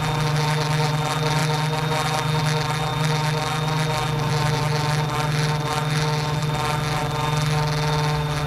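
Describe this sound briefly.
Quadcopter's electric motors and propellers humming steadily, heard from a camera mounted on the airframe, with a faint high-pitched whine above the hum.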